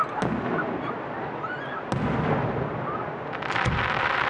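Aerial fireworks shells bursting: sharp bangs about half a second in and about two seconds in, then another bang near the end followed by rapid crackling.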